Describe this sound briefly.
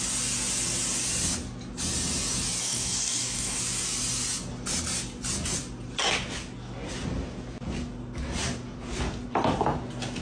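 Kitchen handling sounds.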